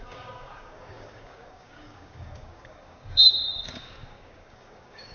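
Gym ambience with a basketball being bounced on a hardwood court, and one short, high referee's whistle blast about three seconds in.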